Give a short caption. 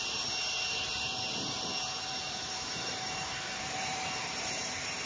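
Dewalt 60V Flexvolt brushless handheld leaf blower running: a steady rush of air with a thin electric whine.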